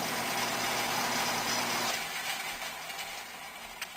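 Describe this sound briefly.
Atlas metal lathe running steadily under automatic feed on a final turning pass.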